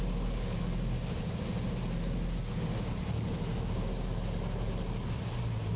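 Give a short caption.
Canal express boat's engine running loud and steady under way, heard from inside the open cabin, with water rushing and splashing along the hull.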